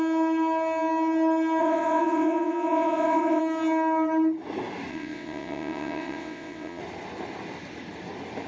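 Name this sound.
train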